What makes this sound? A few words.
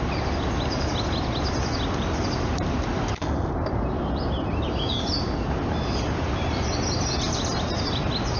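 bird ambience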